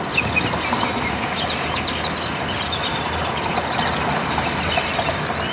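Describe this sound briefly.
A large roosting flock of tordos (blackbirds) calling in a tree: a dense, continuous chatter of overlapping chirps and squeaks.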